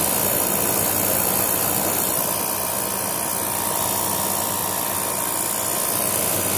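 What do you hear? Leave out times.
GE R32 window air conditioner running in cool mode: its Gree compressor hums steadily under the rush of the condenser fan.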